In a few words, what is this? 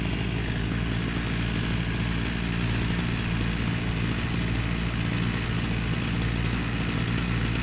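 chainsaw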